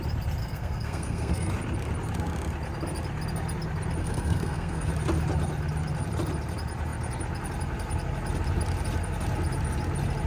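Jeep engine running steadily on an off-road drive, a continuous low drone.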